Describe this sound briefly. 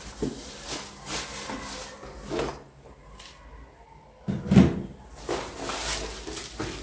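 Cardboard box and plastic packaging being handled while an electric kettle is unpacked: scattered knocks and rustles.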